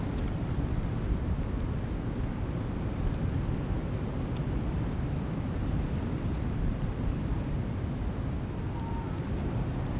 Sunday noon, snow has gone, wind from south-west moves branches and dry leaves of my poplar trees.
(SD702, DPA4060)